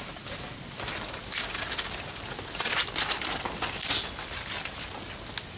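Rustling and crackling of melon vines and leaves being handled during harvest, with one sharp snap about a second in.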